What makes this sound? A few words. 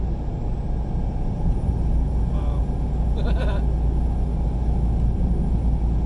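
truck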